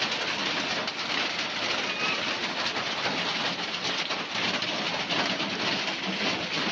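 Heavy rain pouring down in a steady, loud, unbroken hiss.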